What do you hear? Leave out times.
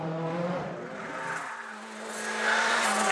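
Turbocharged four-cylinder World Rally Cars, among them an M-Sport Ford Fiesta RS WRC, accelerating through tarmac rally corners, their engine pitch rising and dropping again and again with the gear changes as cars pass one after another.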